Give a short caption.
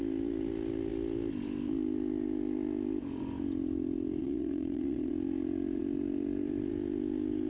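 Pit bike's single-cylinder engine running hard at a fairly steady pitch while the bike is ridden, with several brief dips in engine speed along the way.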